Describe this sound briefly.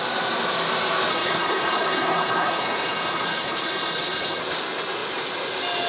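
A passenger train hauled by an ЭП2К electric locomotive approaches and grows louder.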